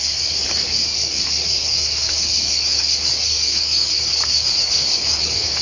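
A chorus of cicadas chirring steadily, one dense high-pitched drone.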